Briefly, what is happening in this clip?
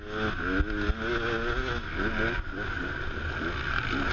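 KTM enduro motorcycle engine revving up and down repeatedly under load on a muddy hill climb, with other dirt bike engines running close by.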